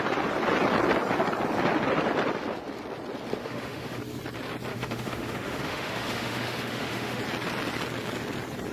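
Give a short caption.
Wind buffeting the microphone on a moving motorboat, over the steady low hum of the boat's motor and the rush of water.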